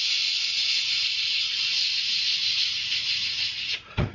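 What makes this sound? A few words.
hiss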